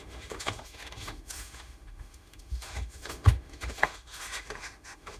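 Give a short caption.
Pages of a handmade paper junk journal being turned and handled: soft, irregular paper rustles and light taps.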